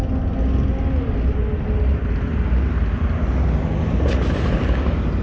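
Car engine and exhaust noise with a deep, steady rumble and a held tone that drops in pitch about a second in.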